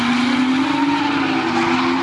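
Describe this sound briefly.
Drift cars sliding through a course, engines revving hard with the pitch rising and falling again and again as the drivers work the throttle, over continuous tyre squeal.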